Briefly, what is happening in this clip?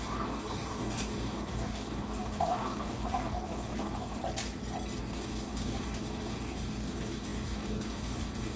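Pod coffee maker brewing: a steady pump hum with a low rattle, with a few light clicks of cup and counter.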